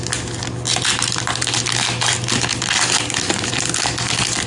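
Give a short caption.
Wrapper of a 2020 Topps Gypsy Queen baseball card pack torn open and crinkled as the cards are pulled out and handled.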